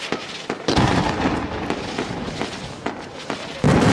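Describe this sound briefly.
Fireworks display.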